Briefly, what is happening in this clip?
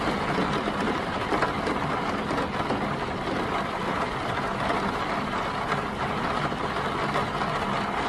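An emergency-vehicle siren in a fast yelp.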